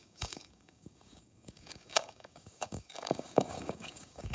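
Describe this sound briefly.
Foil blind-bag wrapper crinkling and rustling as it is handled, with a few sharp taps and clicks.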